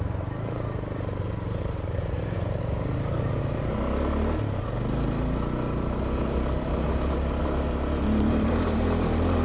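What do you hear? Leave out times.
Motorcycle engine running under load, its revs climbing and dropping back several times as the rider accelerates.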